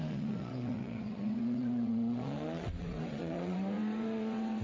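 A vehicle engine being revved up and down in slow sweeps. The pitch drops sharply with a short thud about three seconds in, then climbs again.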